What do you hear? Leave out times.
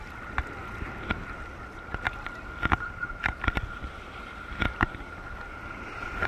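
Sea waves breaking and washing in the shallows of a sandy beach, with water sloshing close around the microphone.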